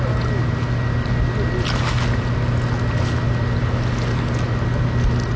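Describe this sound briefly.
Boat motor running at a steady idle, a constant low hum, over water and wind noise.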